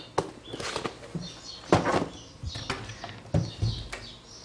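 Kitchen wall cupboard being opened and things handled on its shelves: a string of sharp clicks and knocks, with duller thumps about two seconds and three and a half seconds in.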